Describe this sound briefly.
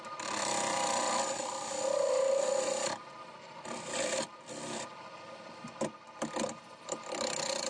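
A turning gouge cutting a dense hardwood bowl blank spinning on a wood lathe: a steady rough scraping hiss. It breaks off briefly several times.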